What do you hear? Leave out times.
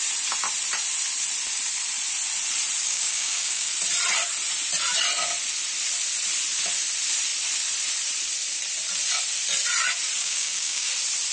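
Carrot and garlic chives stir-frying in a hot wok: a steady sizzle, broken by several sharp scrapes and clacks of the metal spatula against the pan as the vegetables are tossed.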